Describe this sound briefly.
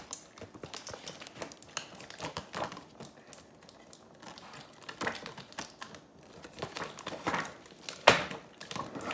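Plastic toy packaging crinkling and rustling, with scattered small clicks and snips of scissors cutting it open.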